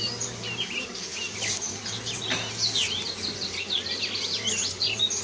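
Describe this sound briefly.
Small birds chirping and twittering in quick, high, repeated calls, over a low steady hum of honeybees from the open hive.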